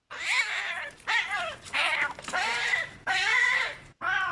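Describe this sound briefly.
Cats fighting.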